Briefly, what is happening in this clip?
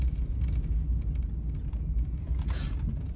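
Vehicle engine running with a steady low rumble while towing a welded steel-pipe frame on skids along the road.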